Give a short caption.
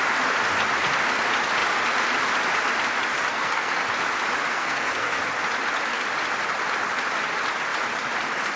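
Audience applauding at length.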